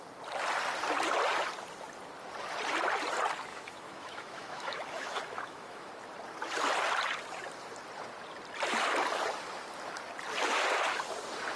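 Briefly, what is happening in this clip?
Small waves lapping onto a pebble lakeshore.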